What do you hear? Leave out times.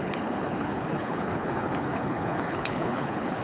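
Steady outdoor ambient rush, even and unbroken, with a few faint sharp clicks.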